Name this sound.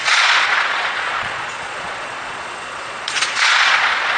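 fishing rod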